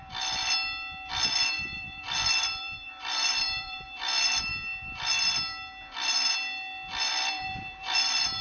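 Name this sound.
level crossing bell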